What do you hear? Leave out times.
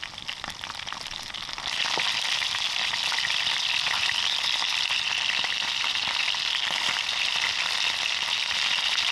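Pieces of mackerel tuna sizzling and spattering in hot oil in a frying pan, stirred and turned with a wooden spatula.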